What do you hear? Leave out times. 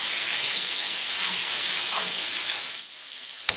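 Pieces of grass carp frying in hot oil in a cast-iron kazan, the oil sizzling steadily.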